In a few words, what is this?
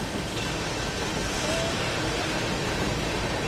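freight train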